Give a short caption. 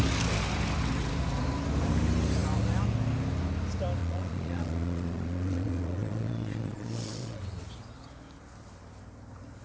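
Road traffic from a nearby road: a steady wash of passing cars.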